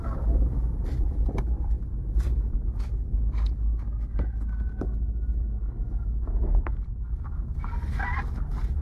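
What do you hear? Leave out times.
Domestic goose calling in short repeated honks, with scattered sharp knocks and a steady low rumble underneath.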